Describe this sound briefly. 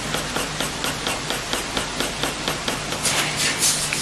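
Graphite pencil making short, light strokes on hot-press watercolour paper.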